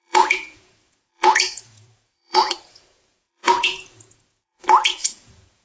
Sound effects > Objects / House appliances
WATR DRIPPING FAUCET
Gotas de agua de una canilla cayendo dentro de un balde con agua dentro. Grabado con grabadora Zoom H2n. Normalización de audio y recorte de sonido ambiente entre gotas echo en post-producción. Water drops from a faucet falling into a bucket of water. Recorded with a Zoom H2n recorder. Audio normalization and ambient sound clipping between drops performed in post-production.
Liquid, Splash, Drip, Faucet, Bucket, Dripping, Water